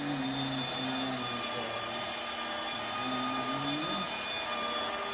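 Flex 14-2 rotary polisher running steadily with a constant motor whine, its lower hum wavering in pitch as the machine is worked.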